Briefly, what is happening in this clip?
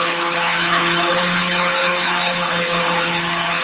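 Rotors of a small drone in a spherical cage, whirring in flight: a steady buzzing hum whose pitch shifts slightly up and down as it hovers and manoeuvres.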